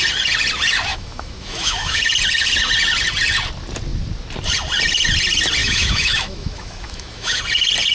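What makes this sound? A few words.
fishing reel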